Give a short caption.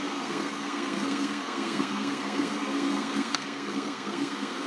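Vitamix 750 blender motor running at a steady pitch, blending cooked chicken and spinach into hot potato soup in the 64-ounce container.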